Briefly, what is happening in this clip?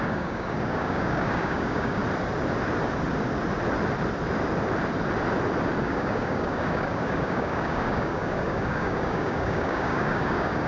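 Steady rushing of wind over the onboard camera's microphone on an RC L-39 Albatros jet in flight, with a faint high whine above it.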